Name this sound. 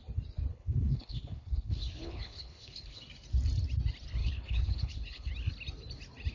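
birds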